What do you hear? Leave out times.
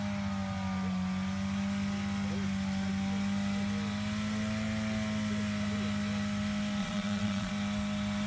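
Suzuki Samurai's 1.6 L G16A four-cylinder engine, with a Tri-Y header and Magnaflow muffler, running under load as the 4x4 pushes through deep mud. The note holds a steady pitch.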